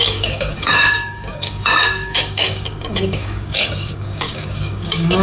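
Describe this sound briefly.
Metal wire whisk beating a runny egg batter in a glass bowl: a quick, continuous clicking and sloshing of the tines against the glass.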